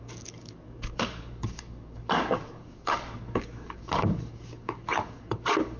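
Trading cards being handled and set down on a table one after another: a string of separate soft taps and swishes, roughly one every half second to second.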